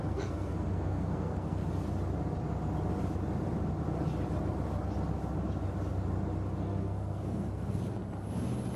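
Twin Iveco N67 diesel engines of an 11-metre catamaran running steadily under way, a constant drone with water rushing along the hull; the drone shifts in tone near the end.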